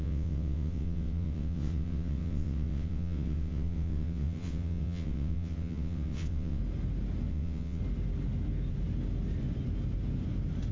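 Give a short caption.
Steady low rumble of airflow and jet engines inside an Airbus A320 cabin on approach.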